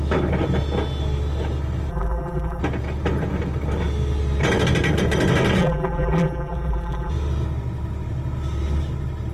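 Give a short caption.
Excavator's diesel engine running steadily.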